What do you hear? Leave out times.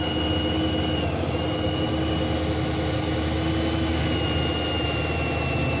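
Electric motor of a radio-controlled JCB model excavator whining steadily as the arm digs in mud, its pitch dipping briefly a few times.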